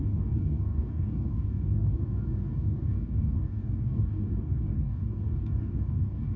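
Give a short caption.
Cabin noise of a Boeing 737-800's CFM56-7B turbofan engines.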